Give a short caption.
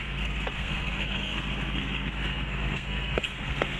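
Diesel locomotive hauling a train of passenger coaches, its engine running steadily.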